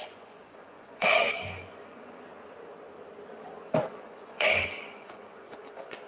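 Three sharp knocks, each with a short ringing tail: one about a second in, then two close together around four and four and a half seconds in, over faint room hum.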